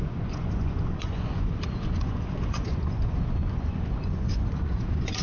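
Steady low wind rumble on the microphone, with a few light, sharp clicks and taps from handling, and a louder rustle and clack near the end.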